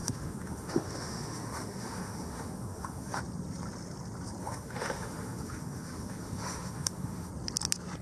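A small boat out on the open ocean: steady wind and water noise with a low hum, and water splashing against the hull. A few sharp splashes or taps come near the end.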